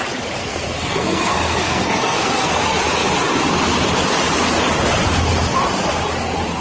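Small bay waves breaking and washing up a sandy shore in the shallows: a steady rush of surf that grows louder toward the middle and eases off near the end.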